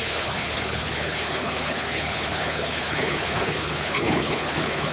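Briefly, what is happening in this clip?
John Deere 850J crawler dozer's diesel engine running steadily as the machine travels, with the clatter of its steel tracks.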